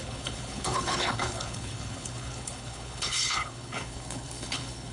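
Chickpea turnovers sizzling in hot vegetable oil while a slotted metal spatula lifts them out, scraping and clicking against the pan and a wire rack, with a louder clatter about three seconds in.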